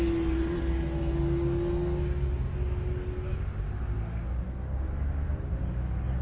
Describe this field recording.
bob smith spring cup ... newcomers ... luhd pm-01 mics to zoom h5 ...